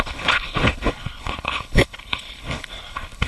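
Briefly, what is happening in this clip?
Footsteps crunching and scraping on a stony, leaf-strewn dirt path.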